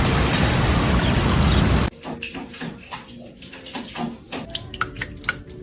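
A steady rushing hiss stops abruptly about one and a half seconds in. Then come quiet small splashes and drips as a cat paws at the water in a bowl.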